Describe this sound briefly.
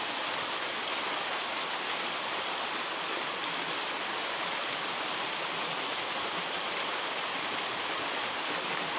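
Small waterfall cascading over rock into a pool.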